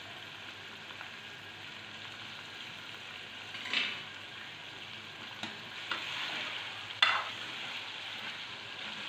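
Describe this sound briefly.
Chicken pieces and chopped tomatoes frying in oil in a metal pot, a steady sizzling hiss throughout.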